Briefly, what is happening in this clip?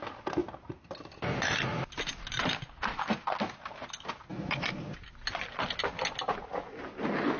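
Scattered metal clanks, clicks and knocks as a diamond-plate truck toolbox is opened and hose gear is handled.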